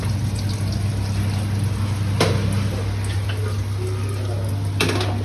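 Hot oil bubbling and sizzling faintly in a kadai on a gas burner, under a steady low hum. Two sharp clicks come through, one about halfway and one near the end.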